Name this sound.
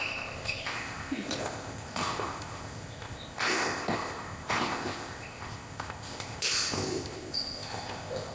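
badminton racket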